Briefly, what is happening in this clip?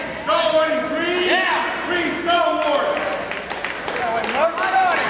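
Several men shouting and calling out over one another, in loud, overlapping bursts, as wrestling coaches and spectators yell encouragement from the sidelines.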